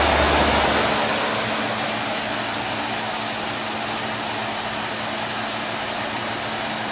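1980s Carrier Round One heat pump outdoor unit running: a steady rush of air from its top fan with a steady low hum underneath.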